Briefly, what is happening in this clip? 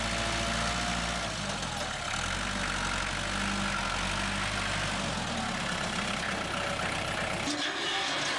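Kubota L4240D tractor's diesel engine starting and running.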